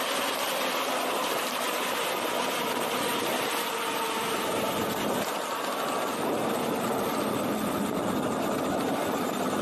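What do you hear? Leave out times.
Steady rushing riding noise of an e-bike moving at speed on concrete: tyre roar and air rushing past, with a faint whine from its 2000 W rear hub motor.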